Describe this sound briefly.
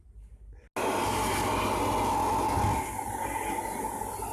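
Light metal clicks and taps of a wrench on the dual-clutch gearbox's input shaft.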